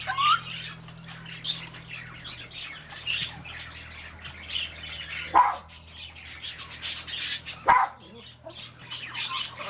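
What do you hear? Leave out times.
Birds chirping and squawking busily throughout, with some wavering, gliding calls and a few louder sharp calls, over a faint steady low hum.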